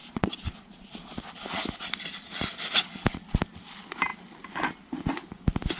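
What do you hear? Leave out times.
Hands working a thin white plastic sheet onto a plastic funnel-lid fish trap: irregular rustling, crinkling and scratching of plastic, with small clicks.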